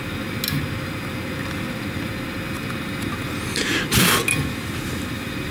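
Lever microswitch Z-probe on a 3D printer clicking as it touches the bed. There is a faint click just under a second in, a few small ticks, then one sharp loud click about four seconds in followed by a smaller one, over a steady low hum.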